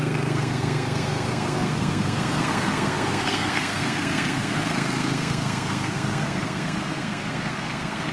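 A steady low engine drone, slowly fading toward the end.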